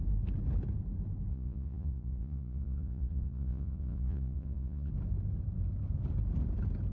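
Car driving along a rough dirt road, heard from inside: a loud, steady low rumble of engine and tyres with scattered knocks from bumps, starting abruptly just after the opening.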